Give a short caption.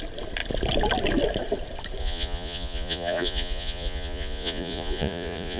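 Underwater sound picked up by a submerged GoPro in its housing.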